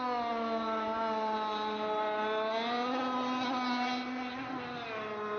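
Small engine of a remote-control model boat running at high revs as it speeds over the water, very noisy, like a chainsaw. Its pitch sags and climbs again around the middle and drops slightly near the end as the throttle changes.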